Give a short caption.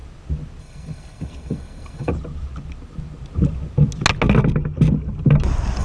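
A flurry of sharp knocks and rattles on a plastic fishing kayak while a freshly caught fish is handled beside the boat. Steady wind and water noise follows.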